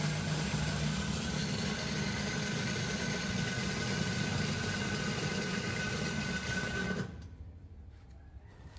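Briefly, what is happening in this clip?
Electric plate grinder mill with iron grinding plates, driven by a 3-horsepower motor, running steadily while milling grain into meal.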